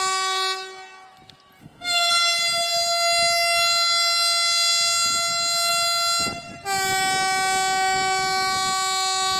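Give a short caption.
Vande Bharat Express train sounding its horn as it approaches.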